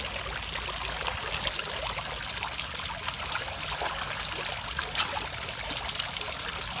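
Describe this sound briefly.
Water from a garden fountain spilling over the edge of its upper bowl into the stone basin below, a steady trickling splash.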